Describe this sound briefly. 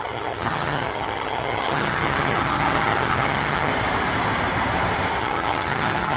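Class 150 Sprinter diesel multiple unit running into the platform.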